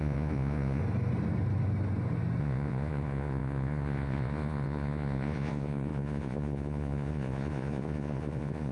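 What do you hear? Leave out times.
Pakistan Railways diesel locomotive and its passenger coaches passing close by, a loud, steady low rumble of engine and wheels on the rails.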